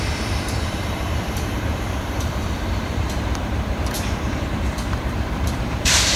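GE B23-7 diesel locomotive's 12-cylinder engine running with a steady low rumble as it moves slowly. Near the end comes a short, loud hiss of released air.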